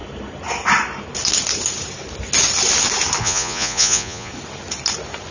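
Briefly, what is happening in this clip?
Onion pakoda mixture dropped by hand into hot oil in a kadai, sizzling.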